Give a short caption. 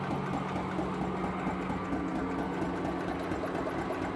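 Witte 10 HP single-cylinder stationary engine running steadily with a fast, even beat.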